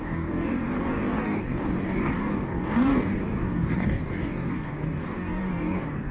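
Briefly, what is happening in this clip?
A vehicle's engine heard from an onboard camera, running hard, its pitch climbing and dropping again and again as the throttle opens and closes, over a constant rumble of wind and track noise.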